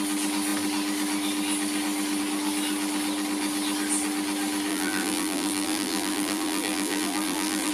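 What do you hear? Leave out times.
Baby chicks peeping in rapid series of short, falling cheeps.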